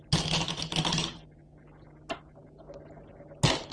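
Go stones clicking and clattering against a large demonstration Go board as moves are placed and stones are handled. There is a dense run of clicks lasting about a second, a single click a little past two seconds, and another short run near the end.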